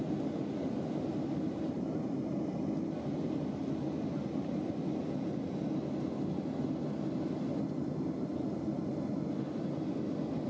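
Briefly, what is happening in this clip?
Steady cabin noise inside a Boeing 757-28A in flight: the Rolls-Royce RB211 engines and the airflow over the fuselage, heard as an even, deep rush that does not change.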